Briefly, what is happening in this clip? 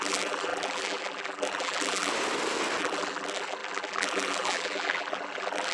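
A dense, unbroken barrage of fireworks and firecrackers: rapid overlapping bangs and crackles with no let-up.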